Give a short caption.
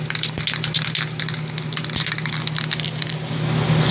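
Paint sprayer spraying paint: a steady hiss over a constant low buzzing hum.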